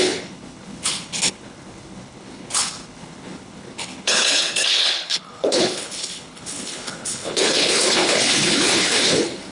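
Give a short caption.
Painting tools and containers being handled: a run of sharp irregular knocks and clinks.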